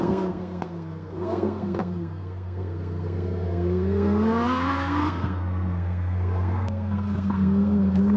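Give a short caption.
Lamborghini Huracán STO's 5.2-litre V10 revving hard on the move through repeated gear changes. The pitch climbs and drops sharply at each shift, with falling sweeps as it slows, and sharp cracks from the exhaust at several points.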